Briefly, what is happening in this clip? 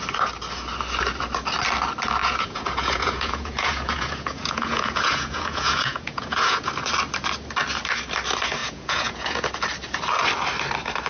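Cardstock rustling and crinkling as the curved end flaps of a paper pillow box are bent in and pressed shut, with many short, irregular clicks and scrapes of paper against paper.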